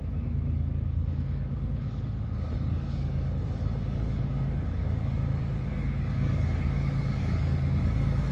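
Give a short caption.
Diesel locomotives leading a BNSF freight train approaching, their engines running with a low, steady drone that grows gradually louder as they draw near.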